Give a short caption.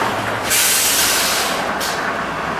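Diesel city buses running at a bus terminal.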